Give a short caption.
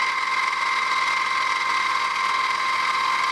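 Bench mill's spindle running at a steady whine as a small drill bit cuts into a brass padlock body, drilling out the sealed cap over a pin chamber.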